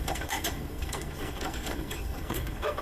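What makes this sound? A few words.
cable connectors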